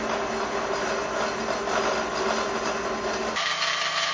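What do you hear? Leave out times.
Bench drill press running, its small twist drill bit cutting slowly into a thick metal block, with a steady motor hum.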